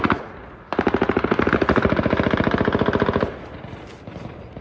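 Anti-aircraft machine gun firing rapid bursts. A burst cuts off just after the start, and about a second in a longer burst runs for some two and a half seconds.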